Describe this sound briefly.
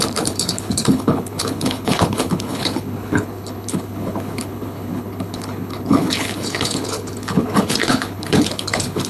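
Box cutter slitting old sellotape along a cardboard box, with irregular scratching, tearing and crinkling.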